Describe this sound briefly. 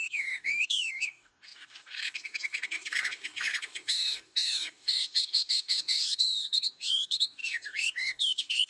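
Several songbirds singing at once: a dense, overlapping chorus of whistled phrases and rapid chirps.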